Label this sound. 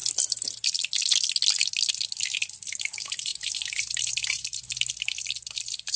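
frying oil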